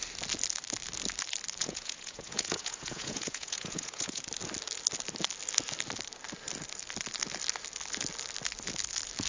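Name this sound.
footsteps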